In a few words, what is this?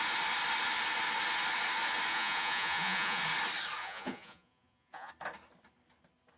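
metal lathe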